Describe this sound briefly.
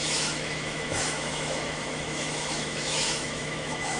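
Iron shoulder plane shaving wood as it is pushed along a rabbet in a board, a rasping hiss that swells with each cutting pass, several passes in a row.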